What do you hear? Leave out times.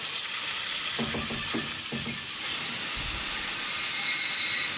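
Garden hose spray nozzle rinsing degreaser off a truck's engine bay.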